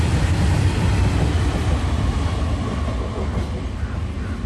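Freight train of hopper wagons rolling past, a steady low rumble of wheels on rails that slowly gets a little quieter.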